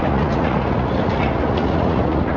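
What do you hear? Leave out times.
High-reach demolition excavator breaking up a reinforced-concrete building with its hydraulic jaws: a steady din of crushing concrete and clattering, falling rubble over the diesel engine.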